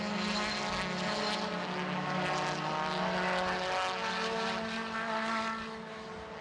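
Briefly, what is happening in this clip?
Race car engine heard from inside the cockpit, running hard at high, fairly steady revs.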